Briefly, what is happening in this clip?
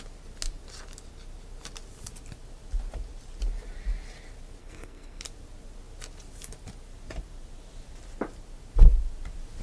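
Handling of a sealed trading-card box being opened: scattered light clicks and a few knocks from the cardboard box.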